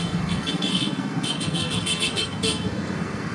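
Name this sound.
traffic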